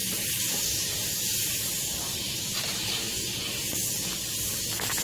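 Melted butter sizzling in a frying pan as the pan is swirled over an electric coil burner: a steady hiss with a few faint pops. A stove fan hums low underneath.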